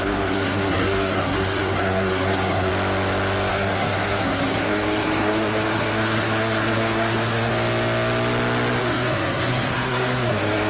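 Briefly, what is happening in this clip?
RPS Hawk 250's single-cylinder four-stroke engine running under way through a de-catted CRF230 exhaust, picked up by a handlebar-mounted camera.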